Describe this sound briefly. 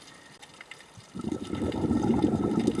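Scuba diver breathing through a regulator, recorded underwater.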